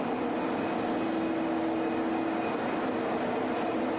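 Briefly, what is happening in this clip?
Ship's machinery running below deck: a steady hum with several constant tones over an even machine noise.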